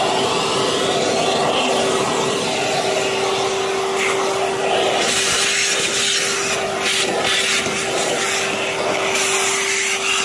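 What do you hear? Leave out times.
A short falling whistle.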